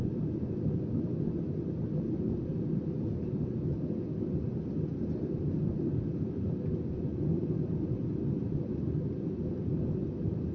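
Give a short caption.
Steady low roar of an Airbus A320's engines and airflow, heard inside the passenger cabin as the airliner climbs through cloud.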